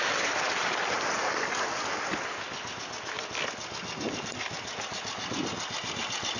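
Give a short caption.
Motorcycle riding over a rough gravel road.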